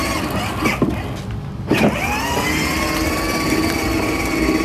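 Electric motor and gearbox of a battery-powered Mater ride-on toy car whining steadily as it drives. The whine cuts out for about half a second around one and a half seconds in, then starts again.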